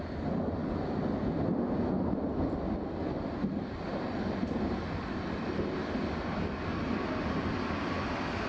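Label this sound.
freight train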